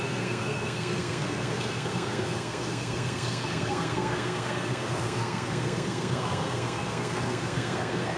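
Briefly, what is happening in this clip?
Kendo bout.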